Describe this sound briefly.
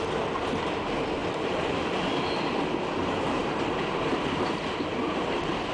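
Bombardier R62A NYC Subway car running at speed through a tunnel, heard from inside the car: a loud, steady rumble of wheels on rail with a few brief clicks over rail joints.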